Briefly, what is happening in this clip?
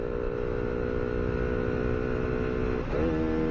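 TVS Apache RTR 160 4V single-cylinder motorcycle engine running at a steady cruising speed.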